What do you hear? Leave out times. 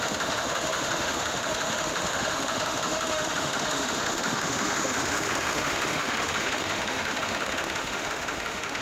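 1981 IMT 540 tractor's diesel engine idling steadily.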